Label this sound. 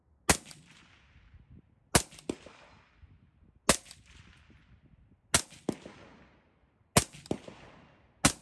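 rifle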